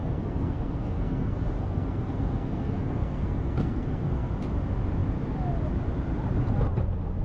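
Steady low rumble and hum inside a Shanghai maglev train carriage standing at the platform, with a few light knocks and clicks.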